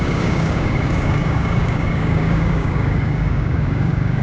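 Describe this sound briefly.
Motorcycle engine running steadily under the rider, with wind and road noise on the bike-mounted camera's microphone.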